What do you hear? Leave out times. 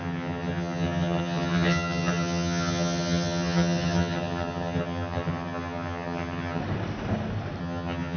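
Vintage electric tram rolling past on street track.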